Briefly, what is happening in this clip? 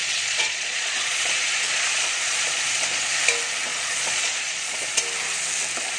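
Freshly added mustard-and-coconut paste sizzling as it fries in hot oil in a wok, with a spatula stirring it and a few sharp knocks of the spatula against the pan.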